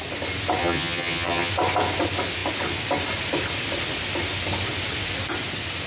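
Light, irregular metal clicks and ticks as bolts fitted with lock washers are threaded by hand through a tractor's rear tie-down bracket, with a sharper click near the end.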